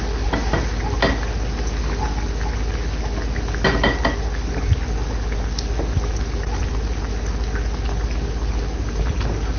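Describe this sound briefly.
Sliced onions frying in hot oil in a steel pan: a steady sizzle, with scattered sharp clicks and taps.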